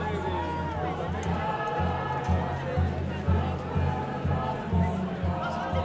Quai des Pêcheurs, Strasbourg, Frankreich - demo 6.02.2020 réforme des retraites strasbourg
manifestation contre le r´forme des retraits in strasbourg, screaming singing, explosion
(zoom h6)
6 February, ~17:00